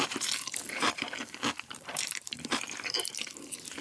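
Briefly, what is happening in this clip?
Close-miked eating of Chapagetti black-bean noodles wrapped in spicy kimchi: loud wet slurps of the noodles and crunchy, wet chewing of the kimchi cabbage.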